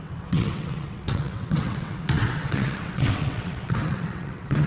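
Basketball bouncing on a hardwood gym floor: about seven uneven thuds, each ringing on with the echo of the large hall.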